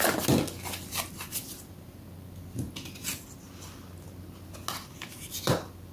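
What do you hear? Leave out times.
Tarot cards being shuffled by hand.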